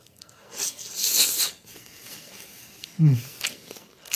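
Close-miked mukbang eating sounds: a long hissing mouth sound about a second in, a short falling 'mm' hum about three seconds in, then wet mouth clicks.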